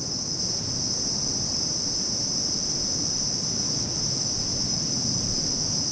Costa Rica 8 Night Insects
stream, ambiance, waterfall, central-america, summer, insects, costa-rica, ld-recording, nature